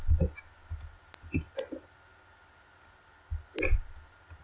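Computer mouse and keyboard clicks: a handful of separate sharp clicks at irregular intervals, a few with a dull knock under them.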